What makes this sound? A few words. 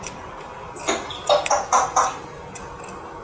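parrot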